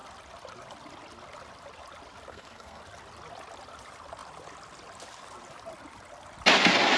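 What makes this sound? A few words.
stream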